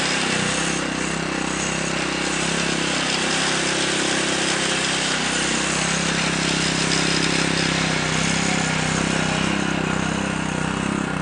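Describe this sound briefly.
Small gasoline lawnmower engine on a homemade robotic mower, running at a steady speed with an even, unchanging drone.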